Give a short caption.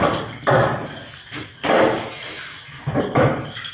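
A series of knocks and scrapes with a few metallic clinks: a metal-legged chair shifted on a hard stone floor and a child climbing onto it, with the hanging chain rattling.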